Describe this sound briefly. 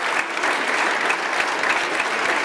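Audience applauding in a concert hall, dense and steady.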